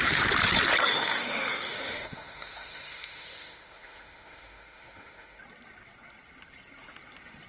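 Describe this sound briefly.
Scuba diver's regulator breathing underwater: five loud gurgling rushes of exhaled bubbles at irregular spacing, the fourth softer and shorter, with quiet stretches between.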